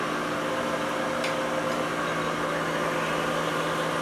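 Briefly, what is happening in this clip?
Emco Maximat V13 lathe running steadily with a hum and several held tones while a 31/64-inch twist drill in the tailstock bores into the spinning workpiece.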